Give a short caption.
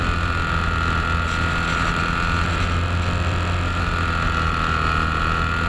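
HobbyZone Champ RC plane's small electric motor and propeller whining steadily, heard close up from a camera riding on the plane, with wind noise over the microphone. The whine's pitch wavers gently up and down with the throttle.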